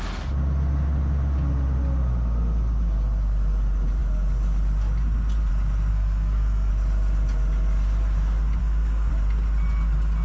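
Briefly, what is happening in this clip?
Diesel engine of a hydraulic excavator running steadily under load, heard from its cab as the boom pushes scrap.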